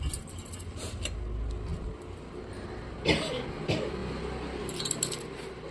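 Handling noise: a low rumble as the phone is moved about, with scattered clicks and crackly rustles. A louder knock comes about three seconds in, and a quick run of crinkly clicks about five seconds in, the sort made by a plastic wrapper being handled.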